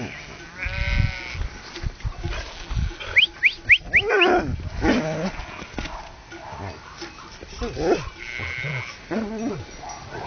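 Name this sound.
sheep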